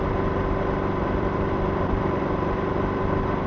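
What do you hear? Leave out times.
Motorcycle engine running at a steady cruise of about 80 km/h, with a constant engine note under wind and road noise, inside a long road tunnel.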